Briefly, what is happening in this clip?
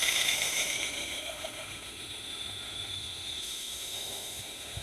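Roundhouse Sammy live-steam locomotive running with its chuffer giving rapid steam exhaust beats and hiss, and its train rattling on the track.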